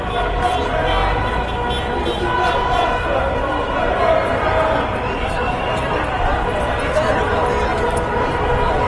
Lisbon, Marques Pombal, football final cup
Football_cup_final, Benfica, Lisbon, people, singing, yelling